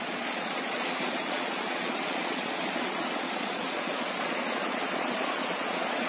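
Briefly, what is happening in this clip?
A shallow, rocky river rushing and splashing over stones in a steady wash of moving water.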